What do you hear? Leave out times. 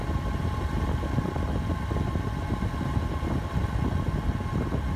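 2004 Toyota Tacoma 3.4-litre V6 idling steadily, heard close to the accessory belt and a pulley, with a steady whine over the engine noise. The owner cannot tell whether the noise comes from the A/C compressor clutch, the compressor or a bearing.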